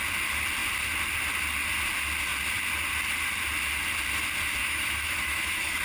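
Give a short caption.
Steady rush of wind and road noise picked up by a camera moving along an asphalt road, unchanging throughout.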